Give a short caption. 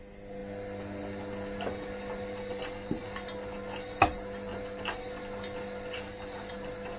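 Indesit front-loading washing machine running mid-cycle.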